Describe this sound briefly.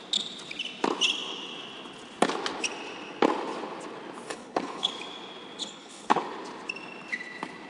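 A tennis rally on an indoor hard court.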